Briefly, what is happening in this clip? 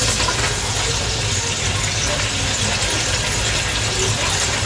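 Thin beef steaks sizzling in oil in a skillet, a steady hiss, with a few sharp clicks of metal tongs against the pan.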